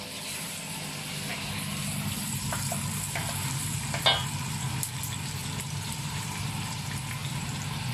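Diced onion frying in oil in a metal pan, sizzling faintly while a wooden spoon stirs it, with a few light knocks of the spoon against the pan about two and a half to four seconds in. A steady low hum runs underneath.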